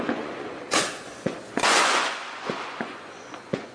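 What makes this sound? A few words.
roman candle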